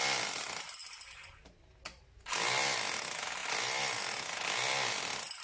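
A HANBO 920W rotary hammer in chisel-only mode, its flat chisel bit hammering into a concrete slab. It runs for about a second, eases off for about a second and a half, then runs again and stops just before the end. The hammer action sounds very strong.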